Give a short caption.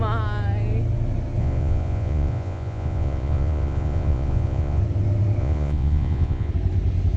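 An off-road vehicle's engine running with a steady low rumble, cutting in just after a moment of silence, with people's voices calling out at times over it.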